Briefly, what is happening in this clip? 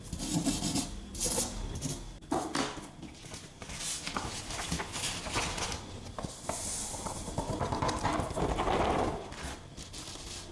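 A paper sheet rustling and scraping as it is handled and tipped, with loose colored sand sliding and being tapped off it, in irregular bursts.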